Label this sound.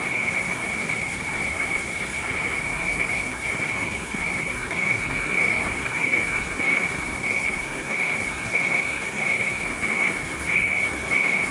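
cricket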